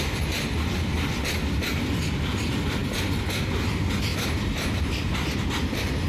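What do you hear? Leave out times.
Freight train of container flat wagons rolling past, with a steady rumble and a run of sharp clicks from the wheels passing over rail joints.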